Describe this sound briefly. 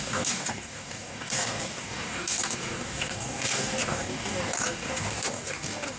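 Pork adobo simmering in a metal pan, with a utensil clicking and knocking against the pan as the meat is stirred.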